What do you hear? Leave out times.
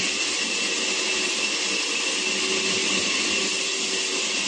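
Vertical band saw (aara machine) running steadily while its blade rips lengthwise through a log. It makes a constant hiss with a high, steady whine.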